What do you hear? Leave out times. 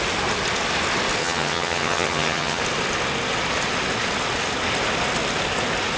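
River rapids rushing over and around boulders: a steady, loud rush of whitewater.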